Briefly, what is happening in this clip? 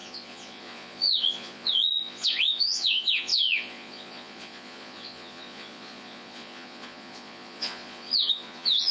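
Male vermilion cardinal singing.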